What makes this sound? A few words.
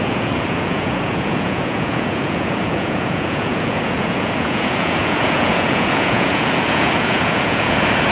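ocean waves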